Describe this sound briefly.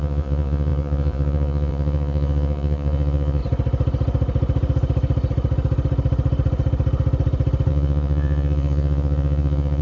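A small engine running steadily with a constant hum.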